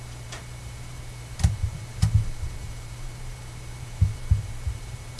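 Computer mouse clicking: a few short, sharp clicks, each with a low thud, including a quick double click near the end. A steady low hum runs underneath.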